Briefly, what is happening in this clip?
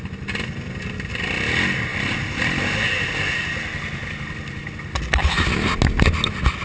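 ATV engines running steadily.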